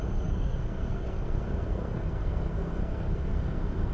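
Wind rushing over an action camera's microphone on a moving motorcycle, a steady fluttering rumble, with the KTM Duke 200's single-cylinder engine running underneath.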